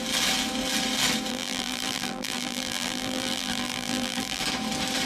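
Arc welding crackling and sizzling as a hairline crack in a go-kart's steel frame tube is welded up, the arc breaking off briefly about two seconds in before striking again. A steady hum runs underneath.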